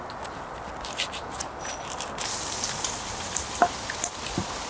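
Light rustling and scattered small clicks from gloved hands working an orange rope through a hole in a log with small tools, with one sharp click about three-quarters of the way through. A footstep crunches in dry leaves at the very end.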